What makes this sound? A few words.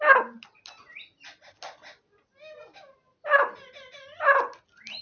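francolin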